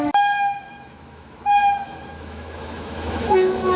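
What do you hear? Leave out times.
Train horns.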